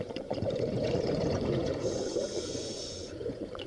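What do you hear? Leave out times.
Scuba diver breathing through a regulator: a hiss with each inhale.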